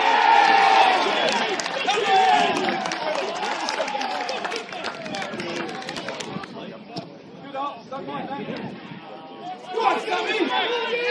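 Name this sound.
crowd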